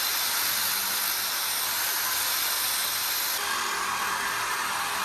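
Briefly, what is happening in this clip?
Cordless drill spinning a wire wheel brush against a rusty cast-iron meat grinder, scouring rust off the threads and inside of the barrel: a steady whir and scratching hiss.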